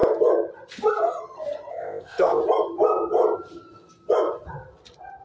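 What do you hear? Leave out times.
Shelter dogs barking repeatedly in loud, near-continuous bursts.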